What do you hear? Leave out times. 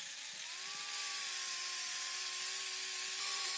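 Angle grinder with a wire brush scrubbing rust off a pump housing: a steady motor whine over a hissing scrub, its pitch sagging each time the brush is pressed into the metal.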